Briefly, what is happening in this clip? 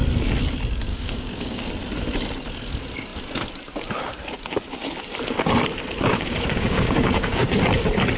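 Mountain bike riding over a rough trail: tyres crunching on gravel and stones, with irregular knocks and rattles from the bike over bumps.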